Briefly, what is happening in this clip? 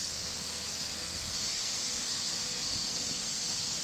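Bell 206 L4T TwinRanger helicopter running on the ground on its skids: a loud, steady turbine whine over the rotor noise.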